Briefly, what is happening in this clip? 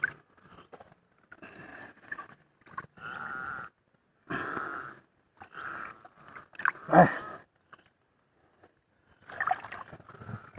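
Muddy water sloshing and gurgling in short, uneven bursts as an arm gropes deep in a flooded crab burrow, with hard, wheezy breaths close to the water.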